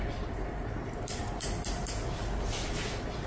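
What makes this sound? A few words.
scissors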